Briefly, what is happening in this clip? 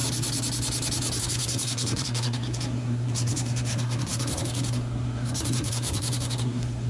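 Black felt-tip marker scratching on paper in many quick short strokes as a drawing is filled in, over a steady low hum.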